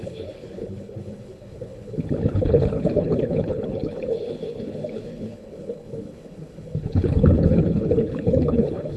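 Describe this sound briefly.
Scuba breathing heard underwater through the regulator.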